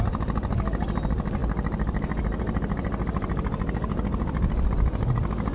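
Boat engine running steadily, with a fast, even pulse.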